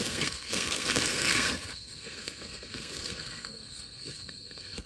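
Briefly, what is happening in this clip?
Outdoor field sounds: a steady high insect drone with rustling, footsteps and scattered sharp clicks.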